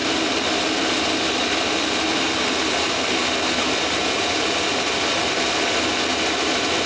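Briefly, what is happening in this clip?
5 kW Chinese planar-style diesel air heater running steadily: a continuous rushing whoosh of its fan and burner with a faint steady whine on top.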